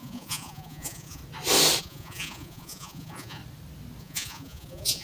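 Close-miked mouth sounds of a person eating rice by hand: soft wet chewing clicks and smacks, with one much louder noisy rush of about half a second, about one and a half seconds in.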